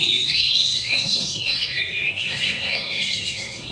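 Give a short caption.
Many caged songbirds singing at once: a dense, overlapping chorus of chirps, trills and whistles.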